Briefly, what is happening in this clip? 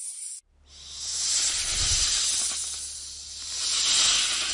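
Steady high-pitched hissing, like a snake's hiss.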